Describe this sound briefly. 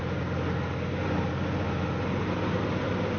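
Sonalika DI-50 RX tractor's diesel engine running steadily at an even speed while the tractor drives through a flooded paddy field, heard from the driver's seat.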